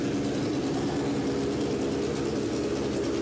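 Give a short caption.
Honda H-series four-cylinder engine in an H2B-swapped Civic idling steadily.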